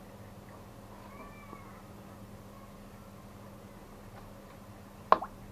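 A glass jar knocking once, sharply, against the cucumbers and wooden bowl as it is set down into the brine as a weight, with a small second tap right after, near the end. Earlier, about a second in, a faint short cry rises and falls once.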